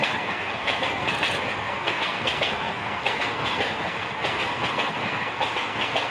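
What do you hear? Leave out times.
Passenger coaches running past on the track, their wheels clattering steadily over the rail joints in a continuous rush of rail noise.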